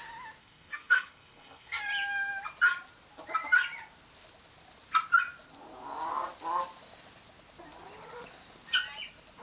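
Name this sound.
chicken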